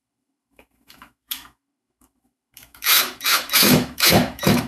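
Cordless drill driving a screw into a wooden panel in short trigger pulses, about two a second, starting about three seconds in. A few faint clicks come before it.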